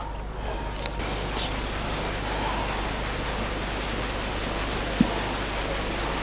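An insect trilling in a steady, high-pitched, finely pulsing note over faint outdoor background noise, with a single soft tap about four and a half seconds in.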